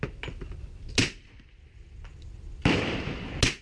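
Three suppressed pistol shots from a 1911 fitted with an Advanced Armament suppressor, about a second in, near three seconds and just before the end; the second shot is followed by a longer fading tail.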